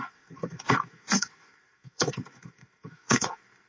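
Typing on a computer keyboard: scattered, irregular keystrokes, a few of them louder than the rest.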